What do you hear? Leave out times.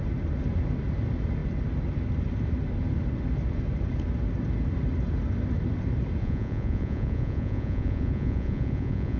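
Inside a car's cabin while cruising on a highway: steady low rumble of engine and tyres on the road.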